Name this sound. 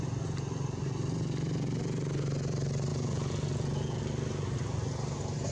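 engine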